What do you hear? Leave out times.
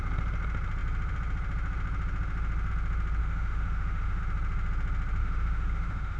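Racing kart engine idling steadily with the kart standing still.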